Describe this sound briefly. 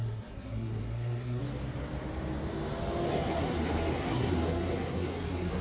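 Street traffic: car engines running as vehicles drive by.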